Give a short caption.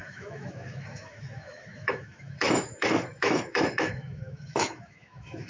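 Hammer blows on the top end of a submersible pump's metal casing.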